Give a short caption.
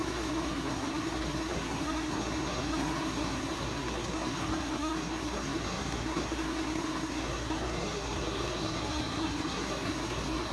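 Diesel engine of a Mack Granite crane truck idling steadily, with a constant droning tone and no changes in speed.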